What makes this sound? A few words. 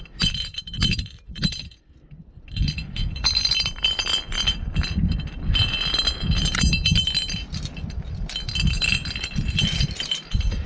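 carabiners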